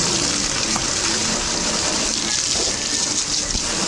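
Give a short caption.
Water from a garden hose spraying onto a plastic car bumper, a steady, even rushing spatter.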